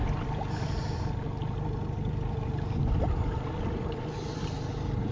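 Boat's outboard motor running steadily with an even hum, with water and hull noise and a brief bump about three seconds in.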